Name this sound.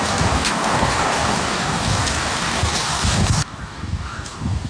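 footsteps in leaves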